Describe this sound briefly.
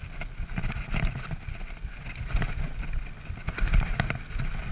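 Mountain bike running fast down a rough, stony trail: tyres rolling over gravel and roots and the bike rattling with frequent small knocks, under a steady rumble of wind buffeting the camera's microphone.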